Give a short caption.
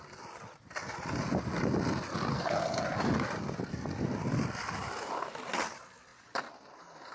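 Skateboard wheels rolling over a concrete bowl, the rumble swelling and fading as the rider carves up and down the walls, with several sharp clacks of the board and trucks striking the concrete.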